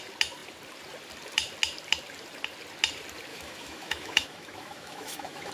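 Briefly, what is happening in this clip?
A small forest stream trickling steadily.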